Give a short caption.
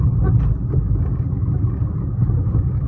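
Car cabin noise while driving: the engine and tyres run steadily, heard from inside the car.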